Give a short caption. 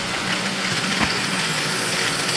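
N scale model train, a Kato GE ES44AC locomotive pulling coal hoppers, running on track: a steady hissing rattle of small wheels on rail with a faint motor hum that comes and goes.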